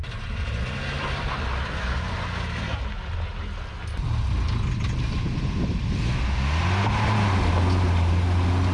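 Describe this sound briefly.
Off-road 4x4 engines crawling over rock under load, revving up and down in low gear.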